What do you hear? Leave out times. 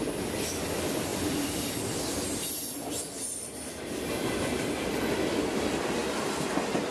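CN freight train's cars rolling past at steady speed: continuous rumble and clickety-clack of steel wheels over the rail joints.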